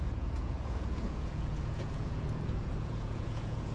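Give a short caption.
Fishing boat's engine running steadily, a constant low drone, with a few faint clicks.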